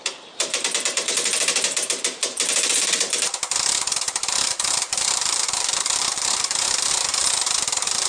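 Manual chain hoist being hauled up, its chain and ratchet clicking rapidly. The clicks start about half a second in, run together into a continuous rattle partway through, and stop suddenly near the end.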